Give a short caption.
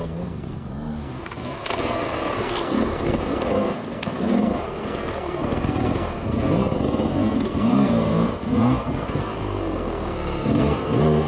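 GasGas enduro dirt bike engine revving up and down as the throttle is worked on and off on a rough trail climb, with a few sharp knocks along the way.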